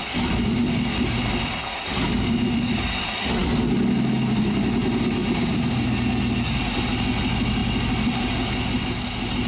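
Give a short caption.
1998 Chevy 5.7 V8 running with its speed rising and falling through the stretch. It is running lean and idling poorly from a large vacuum leak.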